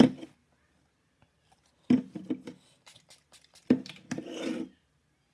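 Hand-held pump spray bottle of face mist sprayed at the face several times, as short sharp puffs with a longer hiss near the end.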